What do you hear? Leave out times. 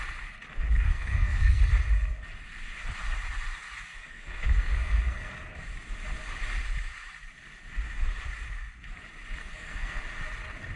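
Skis hissing and scraping over packed snow on a fast downhill run. Wind buffets the camera's microphone with low rumbling gusts, loudest several times.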